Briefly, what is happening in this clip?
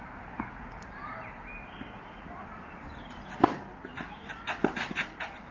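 Tennis play on a clay court: irregular racket hits, ball bounces and footsteps scuffing on the clay.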